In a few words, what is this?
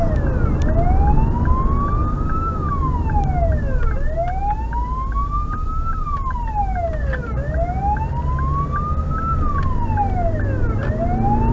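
siren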